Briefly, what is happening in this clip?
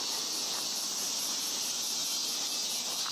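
Outdoor insect chorus.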